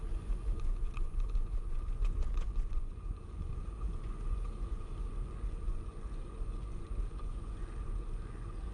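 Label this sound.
bicycle ride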